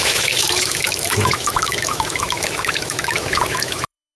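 Water splashing, trickling and dripping around a landing net holding a freshly caught fish, with many small drips and splashes. The sound cuts off abruptly about three and a half seconds in.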